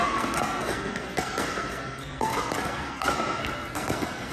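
Pickleball play: paddles striking the hollow plastic ball and the ball bouncing on the court, giving irregular sharp pops about two a second that echo in a large indoor hall, from several games at once.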